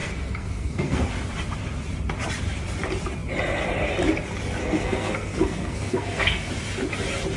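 A Philips steam iron rubbing back and forth over fabric, with a few light clicks and knocks from the iron and the cloth being handled.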